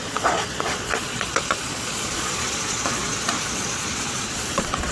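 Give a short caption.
Onions sizzling as they fry in oil in a pan.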